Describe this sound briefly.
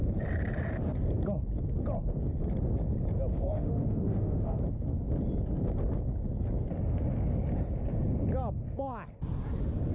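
Loud, steady rumble of inline skate wheels rolling on a concrete sidewalk, with wind rush on the microphone.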